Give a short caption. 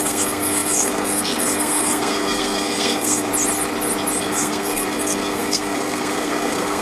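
Warco WM180 bench lathe running with a steady hum as a cutter is hand-fed through a spinning nylon workpiece in the four-jaw chuck, giving an uneven high-pitched hiss of cutting that comes and goes.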